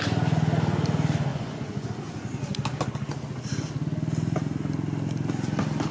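A steady low motor hum, with a few short sharp clicks, the loudest two close together near the end.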